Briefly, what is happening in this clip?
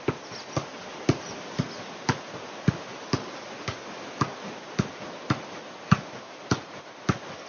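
Adidas Tango 12 football being juggled on the foot.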